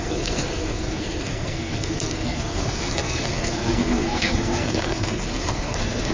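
Potting soil being scooped with a small plastic scoop and trickled into a pot around a succulent, with a few sharp clicks and taps of the scoop.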